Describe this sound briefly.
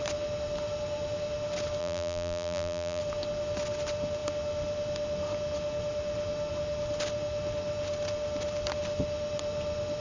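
A steady pure tone, unchanging throughout, over faint scattered ticks of an X-Acto knife cutting glossy sticker paper on a cutting mat.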